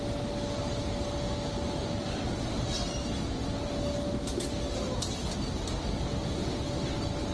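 Steady low rumble of a fishing ship's engines and machinery with a steady hum over it, and a couple of light clicks about four and a half seconds in.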